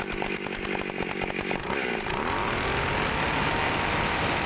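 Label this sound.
chainsaw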